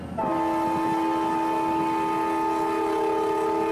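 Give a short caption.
EMD F59PH diesel locomotive departing and rolling past, with a steady engine and wheel-on-rail noise and a bell dinging steadily.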